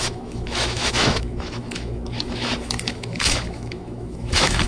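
A surprise bag's packaging being torn open and crinkled by hand, in several short rustles and rips, the loudest about three seconds in.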